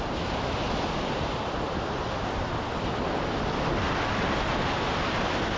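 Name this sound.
ocean waves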